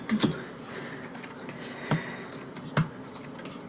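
Photocards being set down one by one on a tabletop and shuffled in the hand, making a few light, separate clicks and taps against a quiet room.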